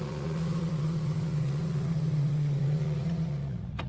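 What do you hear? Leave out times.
Car engine running hard under load while pulling a heavy weight uphill.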